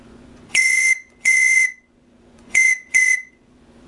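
A shrill whistle blown four times: two blasts of about half a second, then two shorter ones, each at one steady high pitch.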